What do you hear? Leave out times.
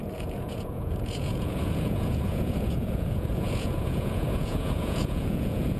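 Loud, steady rush of airflow over a Radian RC glider's onboard camera in flight, with a faint steady whine.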